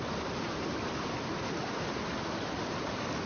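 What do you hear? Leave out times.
Fast river running high with runoff, rushing steadily over rocks.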